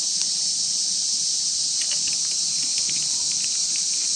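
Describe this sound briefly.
A steady, high-pitched chorus of insects droning in the riverside trees. Scattered faint clicks and knocks come from the fishing rod and spinning reel being handled.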